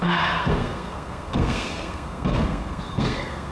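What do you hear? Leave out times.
A man breathing hard through a bodyweight exercise.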